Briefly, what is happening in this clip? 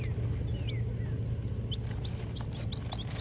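Baby chicks peeping: many short, high cheeps, each falling in pitch, over a steady low hum.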